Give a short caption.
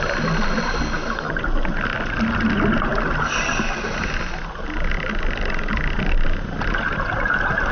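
Muffled underwater noise through a camera's waterproof housing.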